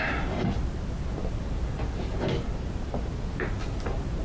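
A few faint, short clicks of steel T-pins being pulled out of a balsa hinge line and handled, the clearest about two and a half seconds in.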